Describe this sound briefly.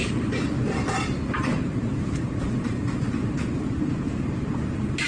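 Metal perforated ladle clinking and scraping against a wok and a ceramic platter as stir-fried chicken is heaped out, in short runs of sharp clinks over a steady low rumble of commercial kitchen equipment.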